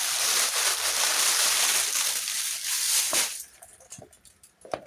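Clear plastic packaging crinkling and rustling as it is pulled and crumpled off a new purse for about three and a half seconds, then a few faint clicks.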